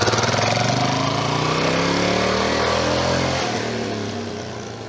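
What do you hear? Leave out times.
Suzuki DR-Z400S single-cylinder four-stroke dirt bike engine riding past, its pitch rising and falling with the throttle.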